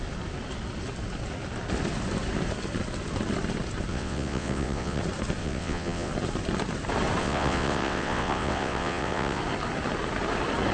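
Heavy rain falling as a steady hiss, its texture changing abruptly twice, with a low steady hum coming in near the end.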